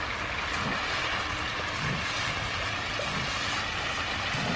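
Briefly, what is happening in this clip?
Steady churning and splashing of a dense mass of catfish thrashing at the pond surface as they feed on scattered pellets. Occasional low thumps are heard.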